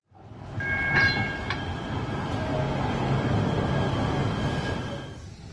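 Train in motion heard from inside the car: a steady rumble of wheels on track, with a brief high-pitched ringing squeal about a second in. The sound fades down near the end.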